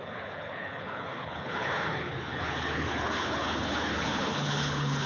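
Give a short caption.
Military transport plane flying low overhead.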